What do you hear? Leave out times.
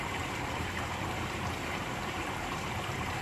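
Steady running and trickling water from an aquaponics fish tank's circulating flow, with a low rumble underneath.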